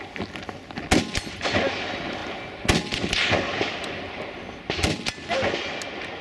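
Rifle shots: a faint crack at the very start, then three loud shots about two seconds apart, each trailing off in a long echo.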